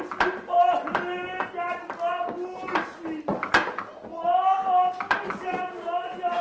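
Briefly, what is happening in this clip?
Several voices talking and calling out, broken by frequent sharp knocks and clacks.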